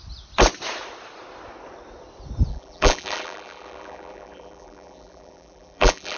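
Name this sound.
pistol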